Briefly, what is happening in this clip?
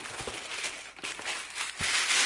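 Plastic packaging bags crinkling and rustling with dense crackling as hands dig a pair of shoes out of their wrapping in a cardboard box.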